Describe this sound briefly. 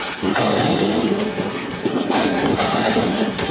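Strong wind buffeting the microphone in gusts.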